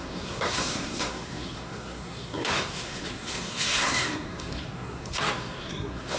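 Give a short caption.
Scattered knocks, clicks and clinks of parts and tools being handled while assembling an electric dirt bike.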